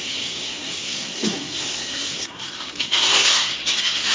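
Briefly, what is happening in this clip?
Kitchen faucet running into a stainless steel sink, the water splashing as hands work under the stream.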